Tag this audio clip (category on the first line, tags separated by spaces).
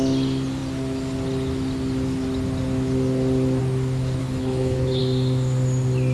Soundscapes > Nature
artistic-intervention data-to-sound natural-soundscape nature phenological-recording raspberry-pi weather-data